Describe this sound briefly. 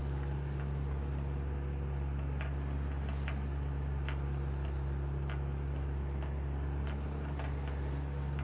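A boat's motor running steadily at a constant speed, a low hum with a steady pitch and no change in revs, under rushing water and scattered light clicks.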